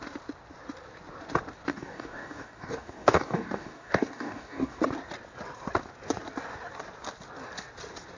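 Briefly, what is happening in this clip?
Two fighters grappling in a standing clinch: scattered scuffs and light thuds of feet shifting on grass and bodies and gear pressing together, with brief rustling bursts.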